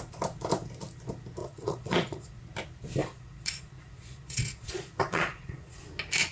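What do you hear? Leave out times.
Small precision screwdriver working the screws at the back of a Schlage lock cylinder.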